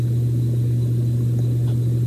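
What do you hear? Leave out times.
Steady low hum of room background.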